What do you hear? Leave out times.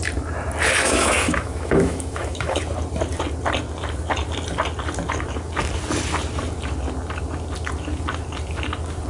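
Close-miked chewing of a hand-fed mouthful of rice and egg curry: many small wet mouth clicks and smacks.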